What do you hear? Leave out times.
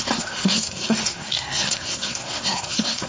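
Raw eggs cracked with a knife edge over a steel bowl: repeated sharp taps and shell cracks, with clinks of the metal bowl. Faint animal calls in the background.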